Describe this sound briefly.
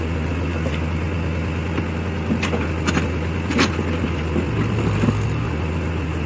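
Ford 420 backhoe's engine running steadily while it digs a trench, its pitch stepping up and back down several times as it works. A few sharp knocks sound over it.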